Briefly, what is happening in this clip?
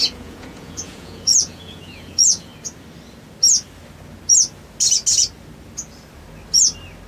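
Caged male sunbird (sogok ontong) calling.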